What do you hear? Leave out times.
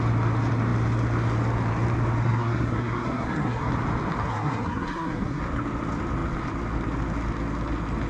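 WWII half-track's engine running as it drives slowly across gravel, its note rising and falling with the throttle.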